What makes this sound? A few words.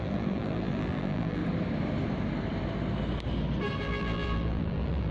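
traffic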